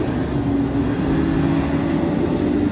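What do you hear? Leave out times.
Freightliner M2 garbage truck's diesel engine running while the New Way Viper rear loader's hydraulic packer cycles.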